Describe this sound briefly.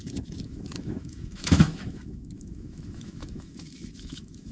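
Wood fire crackling inside a small metal stove, scattered small pops over a steady low rumble.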